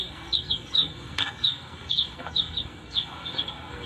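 Chicks peeping: a quick, steady run of short, high cheeps, each falling in pitch, about two to three a second. A single sharp clink comes about one and a half seconds in.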